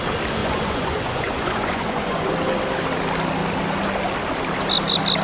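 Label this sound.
cookie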